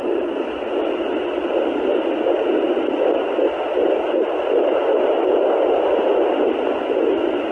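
Fetal heartbeat through a Sonoline B pocket fetal Doppler's speaker: a fast run of rhythmic whooshing pulses over a steady hiss.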